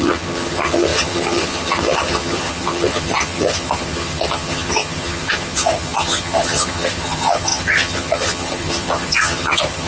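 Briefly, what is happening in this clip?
Close-miked eating of a flaky, cream-filled pastry horn: repeated crisp, crackly bites and crunches with chewing in between.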